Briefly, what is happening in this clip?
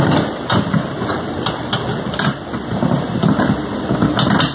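Precision screwdriver working small screws out of a mini PC's metal chassis: irregular light clicks and taps of the tip against the screw heads and case.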